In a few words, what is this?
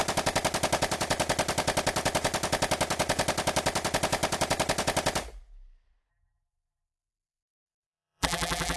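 automatic rifle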